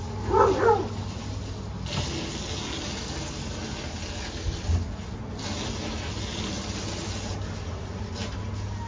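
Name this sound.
dog, hose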